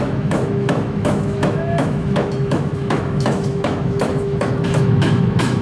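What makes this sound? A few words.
hammer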